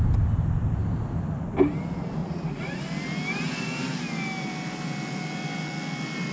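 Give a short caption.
Electric brushless motor of a Nexa Tiger Moth RC biplane spinning its propeller.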